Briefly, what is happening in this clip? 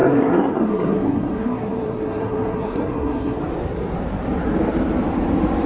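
Boeing F/A-18D Hornet's twin General Electric F404 turbofans, a loud steady jet rumble heard from the ground, with voices in the background.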